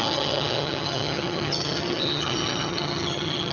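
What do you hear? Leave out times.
Basketball game on a wooden sports-hall court: sneakers squeaking on the floor, many short high squeaks overlapping one another, with the ball bouncing, all echoing in the hall.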